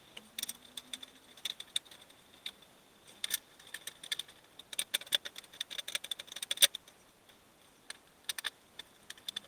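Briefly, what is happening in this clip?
Scattered small clicks and light rattles of retainer clips being pushed into a 2019 Honda Civic's underbody panel and fastened by hand and with a small tool. The clicks are spaced irregularly.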